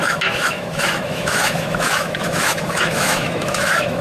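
Hair being scraped off a scalded hog's hide: repeated rasping strokes, about two a second, over a steady hum.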